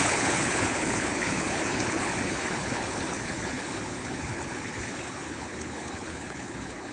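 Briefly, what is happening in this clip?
A vehicle ploughing through deep floodwater on a road, with a steady rush of churned and splashing water.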